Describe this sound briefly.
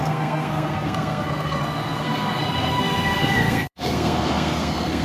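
Road traffic passing close by: a steady hum of engines and tyres, with a motorised three-wheeler going past.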